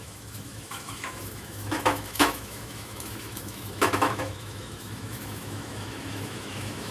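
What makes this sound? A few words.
frying pan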